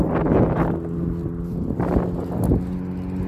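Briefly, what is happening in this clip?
A motor vehicle's engine running, its hum climbing in pitch in a couple of steps, with gusts of wind on the microphone.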